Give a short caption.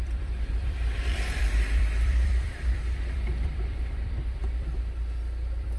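Car driving slowly, heard from inside the cabin: a steady low rumble of engine and road.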